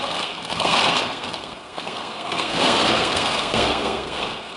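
Clear plastic bag crinkling and rustling as it is pulled off a machine, swelling louder about a second in and again about three seconds in.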